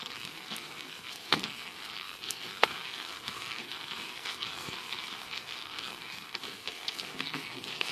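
Dog pram rolling along a path: a steady rolling hiss from the wheels, with a few sharp clicks, two of them clear about one and two and a half seconds in.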